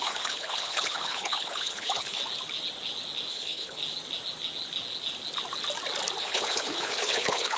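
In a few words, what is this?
water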